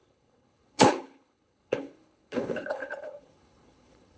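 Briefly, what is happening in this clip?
Sharp plastic clicks from handled toys.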